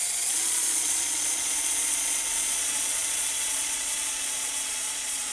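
Cordless drill spinning up and boring the barrel-nut hole through a guitar neck's wooden tenon, guided by a steel drill bushing in an aluminium jig. The motor pitch rises as it starts, then holds a steady whine that sinks slightly as the bit cuts.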